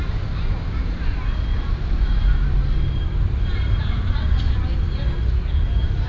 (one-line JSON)
{"title": "迪化公園, Datong Dist., Taipei City - in the Park", "date": "2017-04-10 18:01:00", "description": "in the Park, Child, The plane flew through, Traffic sound", "latitude": "25.07", "longitude": "121.51", "altitude": "8", "timezone": "Asia/Taipei"}